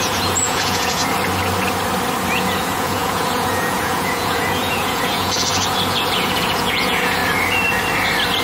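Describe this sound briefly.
Outdoor garden ambience.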